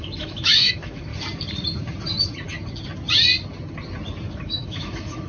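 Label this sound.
canary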